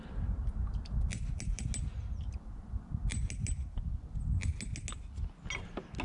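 Light, sharp taps of a farrier's hammer on the nails of a freshly shod horse's hoof, in three quick groups of three or four. Near the end comes a short scraping rattle of metal tools.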